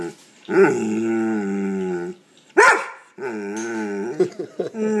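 A dog making long, drawn-out grumbling growl-howls, each about a second and a half long and wavering in pitch, with one short sharp bark about halfway through. These are the odd noises of protest the dog makes at an air pump it hates.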